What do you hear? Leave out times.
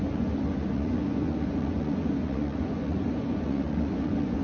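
Steady drone of an anchored gas tanker's on-board machinery: a constant low hum under an even rushing noise, unchanging throughout.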